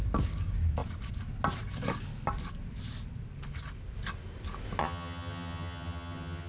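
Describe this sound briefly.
Pestle crushing and grinding chilies, shallots, garlic and tomato in a wide clay mortar.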